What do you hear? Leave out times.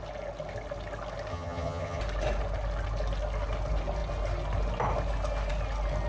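A glass pot lid clacks against a stainless steel pot as it is lifted off.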